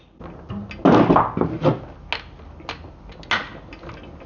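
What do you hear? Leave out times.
Scattered clinks and knocks of rusty chain links and cast-iron parts on a Wright Model 45 screw chain hoist as it is handled and worked with a wrench.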